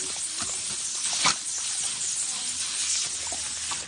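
Garden-hose spray nozzle hissing out a fine mist while an American Bully snaps at the water through a wire kennel panel. There are a few sharp snaps, the loudest about a second in. The spray cuts out briefly near the end, then starts again.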